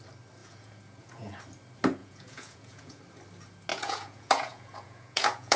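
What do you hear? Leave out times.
A spoon stirring and scraping through a chopped vegetable salad in a bowl.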